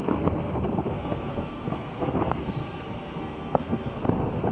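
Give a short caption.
Wind buffeting the phone's microphone: a steady, rumbling rush.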